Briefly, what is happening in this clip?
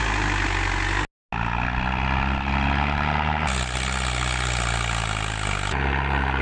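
Diesel engine of a Mahindra Arjun Ultra-1 555 DI tractor running steadily while hauling a trolley loaded with soil.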